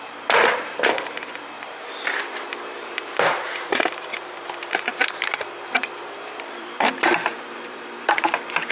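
Hands kneading crushed cake and frosting in a mixing bowl: irregular squishes, clicks and knocks of hands and bowl, over a faint steady hum.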